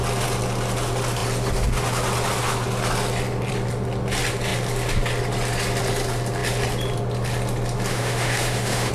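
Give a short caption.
Zip-top plastic bag holding small glass pipes in rubbing alcohol, crinkling and rustling as it is shaken and handled, with a few soft knocks, over a steady low hum.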